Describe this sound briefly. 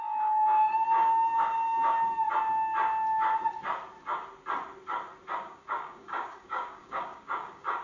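H0 model steam locomotive's sound decoder.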